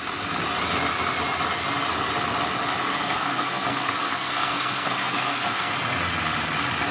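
Imoumlive 20V cordless 8-inch mini chainsaw cutting through a 3x4 redwood timber, its chain running steadily and cutting through without bogging down. The saw starts just after the opening and stops shortly before the end.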